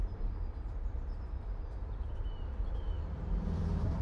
all the mornings of the ... - feb 28 2013 thu